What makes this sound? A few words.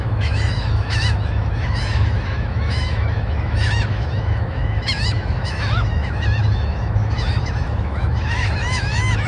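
gull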